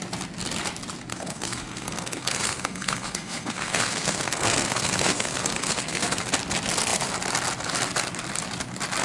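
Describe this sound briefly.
A sheet of parchment paper crinkling and rustling as it is folded and wrapped around a toasted sandwich.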